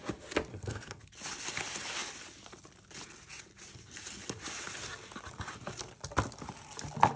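Cardboard box being opened and hands rummaging through foam packing peanuts: rustling and crinkling of foam and cardboard, with a few sharp knocks as the box is handled.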